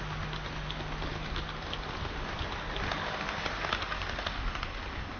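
HO-scale model diesel railcars rolling along the track: the wheels make a steady rushing sound with scattered small clicks over rail joints, and a low steady motor hum fades out about one and a half seconds in. The rushing grows louder a little past the middle as a car passes close.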